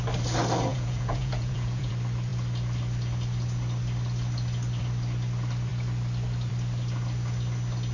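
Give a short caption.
A steady low hum under faint scratching of an alcohol marker on paper.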